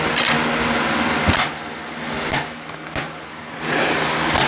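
A DVD disc and its plastic case handled on a wooden desk: about five sharp plastic clicks and knocks, with a brief rustle near the end, over a faint steady hum.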